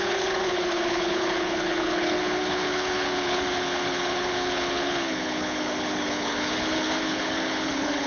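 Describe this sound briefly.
ZMR250 racing quadcopter's brushless motors and propellers whining in flight, heard from a camera mounted on the craft.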